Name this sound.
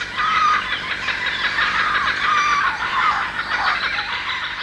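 birds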